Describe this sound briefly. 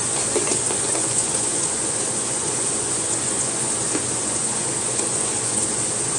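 Onion and garlic paste with ginger and whole spices frying in oil in a pot: a steady sizzle with a few small pops.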